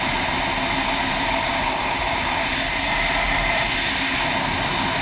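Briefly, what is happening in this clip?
Motorcycle engine running steadily with wind rush while riding on the road.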